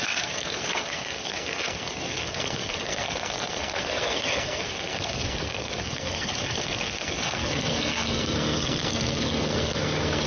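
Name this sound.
footsteps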